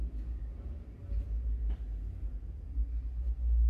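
A low rumbling noise that swells and fades unevenly, strongest about a second in and again near the end.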